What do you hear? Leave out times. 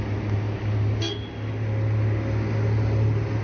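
Road traffic noise along a busy street.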